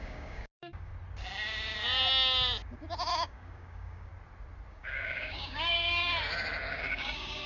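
Sheep bleating: a long wavering bleat about one and a half seconds in, a short one right after it, and another long bleat about five seconds in.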